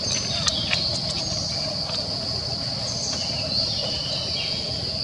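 Steady high-pitched insect drone, typical of cicadas or crickets, over a low background rumble, with a few faint short chirps and clicks.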